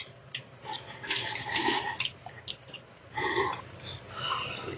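A person slurping and eating ramen noodles, a few short wet slurps. Near the end, chopsticks click against the metal griddle pan.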